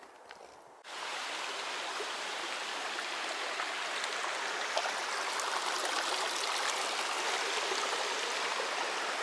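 Small mountain stream running over rocks, a steady splashing hiss of water that begins abruptly about half a second in.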